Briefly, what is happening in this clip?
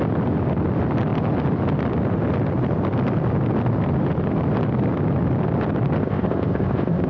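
Steady wind rumble buffeting the microphone over the road noise of a moving car.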